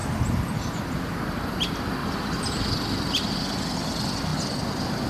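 Steady low outdoor rumble with three short, high chirps spaced out across it, likely from birds. A faint thin high hum sits in the middle.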